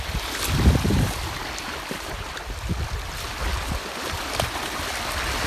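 Wind buffeting the phone's microphone, with small waves washing onto a pebbly shore; a stronger gust about half a second in.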